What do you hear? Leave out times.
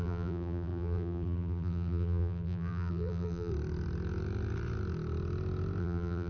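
Small single-cylinder four-stroke Honda mini dirt bike engine being ridden, its pitch rising and falling over and over as the throttle is opened and closed.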